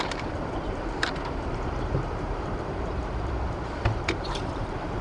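Steady rushing noise of wind and churning water below a dam's open spillway gates, with a few short sharp knocks, the loudest about four seconds in.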